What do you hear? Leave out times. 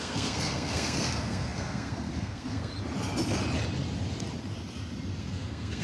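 Double-stack intermodal freight train's container well cars rolling past close by.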